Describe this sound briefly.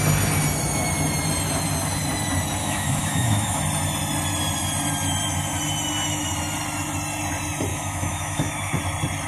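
Candy front-loading washing machine winding down from its final spin. The motor and drum whine falls steadily in pitch and fades.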